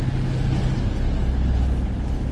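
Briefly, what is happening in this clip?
A train at a station platform, giving a steady low rumble.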